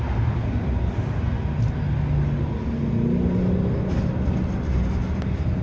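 Blackpool tram no. 715 running along its track, heard from inside the passenger saloon: a steady rumble, with a motor whine that rises in pitch about halfway through and a few faint clicks.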